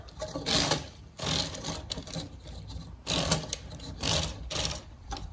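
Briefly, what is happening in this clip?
Irregular light scraping and knocking of plastic LEGO parts as the AT-ST's head-turning play feature is worked by hand.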